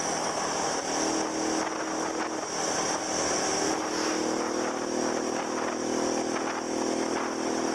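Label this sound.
scooter engine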